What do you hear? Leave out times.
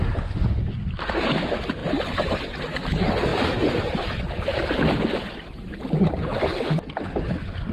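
Rushing wind and water noise aboard a small fishing boat on open water.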